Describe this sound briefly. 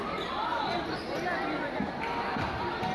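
Basketball bouncing on a hardwood gym floor during play, over steady crowd chatter echoing in a large gymnasium.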